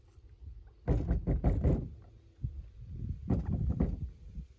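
A bullet-holed green winter squash shaken and handled, its loose seeds and insides rattling and thudding in two bursts, about one and three and a half seconds in. It is being shaken to hear whether the bullet is still inside, though the rattle may be only seeds.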